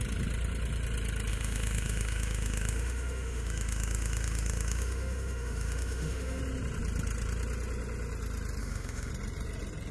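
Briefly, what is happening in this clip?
New Holland tractor's diesel engine running steadily as it drags a rear blade through the soil.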